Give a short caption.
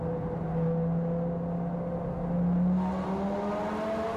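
Lamborghini Gallardo LP560-4's V10 with an Armytrix exhaust, heard from inside the cabin in a tunnel. It runs at steady revs.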